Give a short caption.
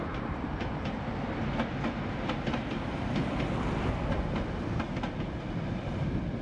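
Ex-DB class 624 diesel multiple unit passing, with a continuous diesel rumble and wheels clacking over the rail joints.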